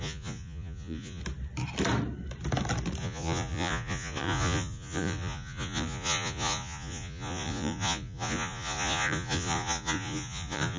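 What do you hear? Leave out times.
Cardboard box being unwrapped and opened by gloved hands: plastic wrapping torn and crinkled, with scattered knocks and rustles of cardboard flaps and packing.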